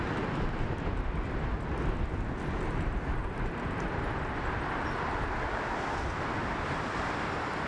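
Steady outdoor city noise: a low, uneven rumble with a hiss above it, and no distinct train clatter.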